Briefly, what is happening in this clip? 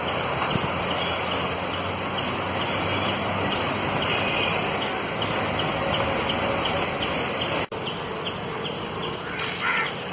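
Crow cawing outdoors.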